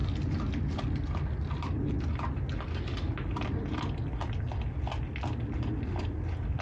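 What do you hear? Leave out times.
Doberman chewing and gnawing a raw pork bone with meat on it, with many sharp clicks and cracks of teeth on bone, over a steady low hum.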